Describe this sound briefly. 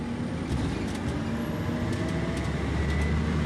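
Bus diesel engine running under way, heard from inside the passenger saloon. Its pitch rises and falls slowly as the bus pulls and changes speed, over steady road noise and scattered interior rattles and clicks.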